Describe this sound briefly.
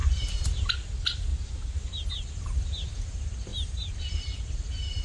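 Young Cornish cross chickens cheeping, short high calls coming a few at a time through the whole stretch, with a few sharp taps, over a steady low rumble.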